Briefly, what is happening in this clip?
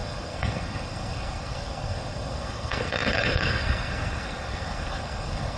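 Distant amateur fireworks: a single sharp pop.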